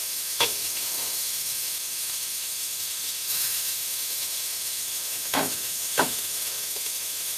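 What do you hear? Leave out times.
Meat patties frying in hot oil in a steel pan, a steady sizzle throughout.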